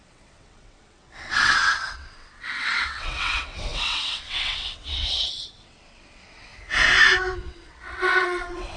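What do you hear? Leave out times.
A person's heavy, uneven breathing and gasps, like someone in a panic attack.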